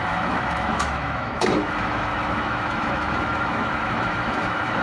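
Metal lathe running with its chuck spinning, a steady machine hum with a held whine, during the cutting of a double-start thread. Two sharp clicks come about a second and one and a half seconds in, the second one louder.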